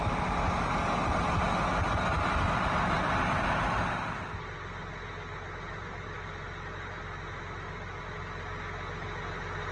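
A loud rushing, rumbling noise for about four seconds, then after a cut a quieter, steady low hum of a John Deere tractor engine running, heard inside the cab.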